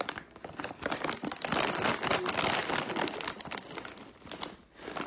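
Crinkly plastic snack bag of Oishi Potato Fries crackling and crinkling as hands grip and turn it, with a brief lull about four and a half seconds in.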